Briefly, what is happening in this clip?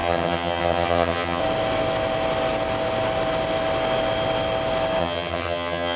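Helicopter cabin noise in flight: a loud, steady drone with a constant high-pitched whine running through it.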